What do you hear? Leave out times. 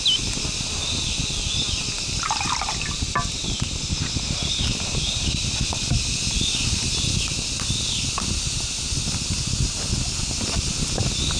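Wood campfire crackling and burning under a pan, over a steady high insect drone.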